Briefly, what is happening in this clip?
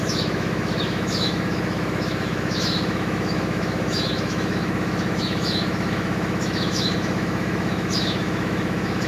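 A steady mechanical hum from a running machine.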